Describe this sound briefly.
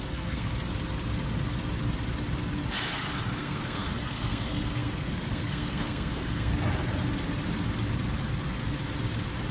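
Steady industrial machine noise with a constant hum, from the gas-fired tilting aluminum crucible furnace equipment as it pours and tilts back. A few knocks and clanks break through.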